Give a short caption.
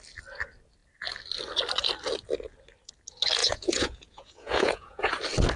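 Nylon gill net rustling and crackling in irregular bursts as a fish is worked out of the mesh by hand.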